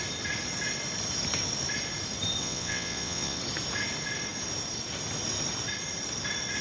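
Night forest insect chorus, a steady high buzzing, with another animal's short two-pitched call repeating about once a second, sometimes twice in quick succession. A couple of faint clicks come through as well.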